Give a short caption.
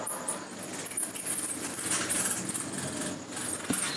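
Bats roosting in the cell, chittering in rapid, very high-pitched squeaks that come in irregular bursts.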